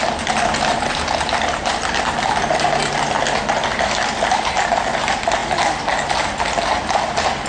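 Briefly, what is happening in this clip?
Many shod horses' hooves clip-clopping on a tarmac road as a mounted escort and horse-drawn coaches walk past, a dense overlapping patter growing gradually louder, with a low steady hum underneath.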